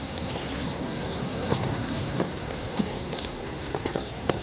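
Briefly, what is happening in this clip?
Hands massaging a thick red chilli pickle marinade into a whole raw fish: faint wet squelching and smacking of paste on skin and flesh.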